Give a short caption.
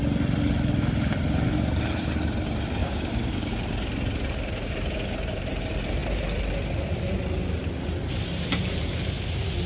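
Steady low engine rumble of road traffic as cars and a motorcycle drive past.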